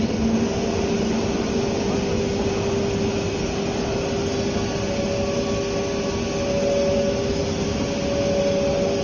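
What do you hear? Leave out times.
Factory woodworking machinery running with a steady mechanical drone.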